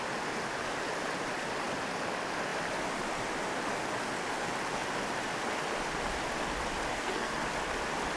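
Small rocky mountain stream running over a shallow riffle of stones, a steady rushing and gurgling of water.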